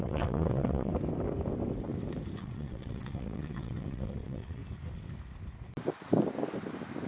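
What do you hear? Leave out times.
Outdoor wind noise on the microphone, a low rumble, with the background changing abruptly at the shot cuts.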